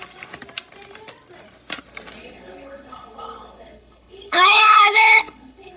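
A young girl's voice: after some soft murmuring, one loud, high, held vocal sound about four and a half seconds in, rising at its start and breaking briefly near its end. A few faint clicks come earlier.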